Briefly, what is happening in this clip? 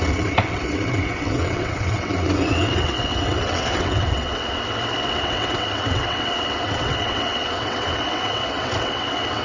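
Electric hand mixer running steadily, its twin beaters whisking eggs, sugar and oil into batter in a glass bowl.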